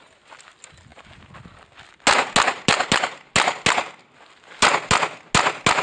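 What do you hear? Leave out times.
A long string of pistol shots fired in fast pairs and runs during a practical-shooting stage.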